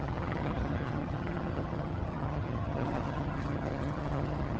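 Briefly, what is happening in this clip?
Steady low engine rumble under a constant wash of noise, with no distinct events.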